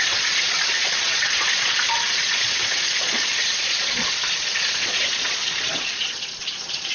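Flour-coated fish pieces frying in hot oil, a steady sizzle with small crackles that settles slightly quieter about six seconds in.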